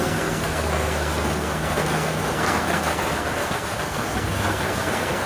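Steady rain falling, an even hiss with a low hum underneath.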